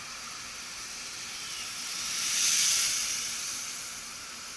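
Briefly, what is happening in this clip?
Small toy quadcopter's motors and propellers running in flight.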